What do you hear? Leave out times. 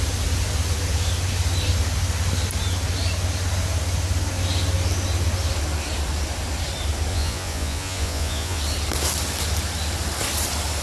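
Outdoor background noise.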